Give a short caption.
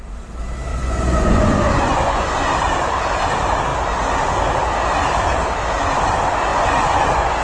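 SNCF BB 26000 'Sybic' electric locomotive and its Corail coaches passing at speed.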